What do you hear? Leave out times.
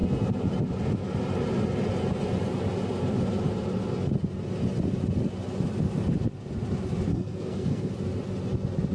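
Punni Grain Cruiser combine harvester at work in wheat.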